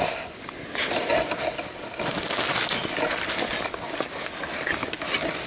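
Footsteps on a forest floor and the rustle of clothing and gear swinging close by, in irregular bursts with a few light knocks, loudest about two and a half seconds in.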